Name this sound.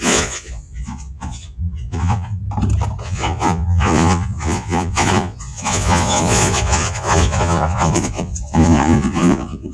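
plastic bag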